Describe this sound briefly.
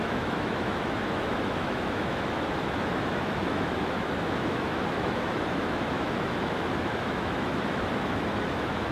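Large waterfall in heavy flow pouring: a steady, dense rush of water.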